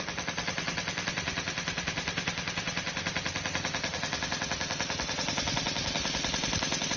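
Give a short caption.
Model steam engine running fast on steam from its boiler, a rapid, even beat of exhaust chuffs at a steady speed throughout, with a throaty note from its modified piston body that now covers the ports completely.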